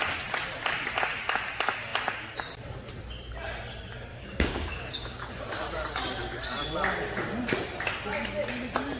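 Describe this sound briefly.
Table tennis balls clicking off paddles and tables, many irregular sharp ticks and bounces, with people talking in the background.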